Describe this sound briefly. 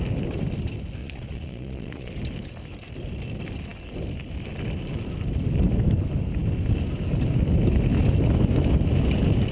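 Downhill mountain bike running over a dirt trail, with wind rushing over the microphone and the tyres and frame rattling.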